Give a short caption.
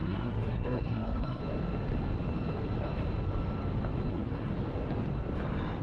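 Steady city street ambience: a continuous low rumble of traffic and urban noise, with a few faint steady tones and occasional light clicks.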